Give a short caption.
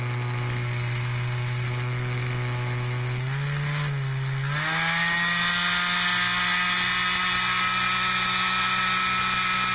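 Nitro glow engine of a Big Stik 60 RC airplane, heard close up from on board, running in flight.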